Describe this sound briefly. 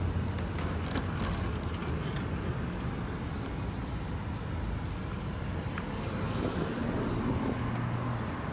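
Steady engine and road rumble of a car heard from inside the cabin while it drives.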